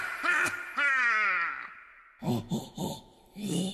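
Sampled female goblin voice doing an evil laugh: a few short breathy bursts, a long cry falling in pitch, then a run of short pulsed 'ha' sounds.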